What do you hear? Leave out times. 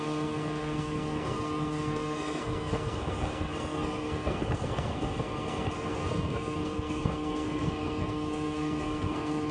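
Outboard motor of an aluminium bass boat running under way at a steady speed, with wind buffeting the microphone.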